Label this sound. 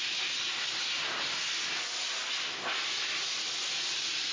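pet dryer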